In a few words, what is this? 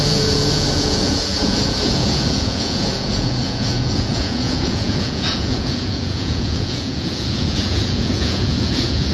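freight train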